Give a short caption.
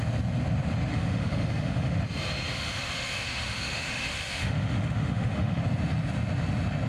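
A jet truck's jet engine running with its afterburner lit.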